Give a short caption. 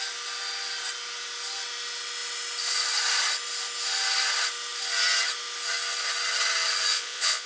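Wood lathe spinning a small wooden finial while a turning tool cuts it.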